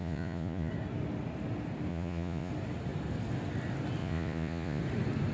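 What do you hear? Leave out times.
Steady city street noise: a continuous low rumble of traffic, with faint voices in the background.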